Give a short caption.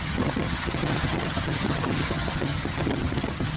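Aerial fireworks: a few separate bangs.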